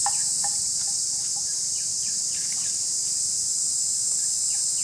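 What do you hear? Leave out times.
Steady, high-pitched insect chorus.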